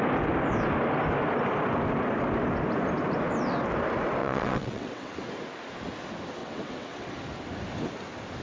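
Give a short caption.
Steady jet engine noise of a taxiing wide-body airliner.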